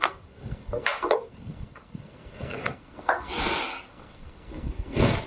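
Handling noises of a plastic-cased pipe-locator transmitter and its clamp cable being moved and set down on a wooden table: a few short knocks and clicks, with a brief rustle near the middle.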